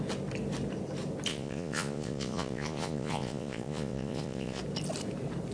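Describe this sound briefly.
Close-miked eating sounds: chewing and wet mouth clicks, along with rice and dal being squished and mixed by hand on a plate. A steady low hum runs underneath.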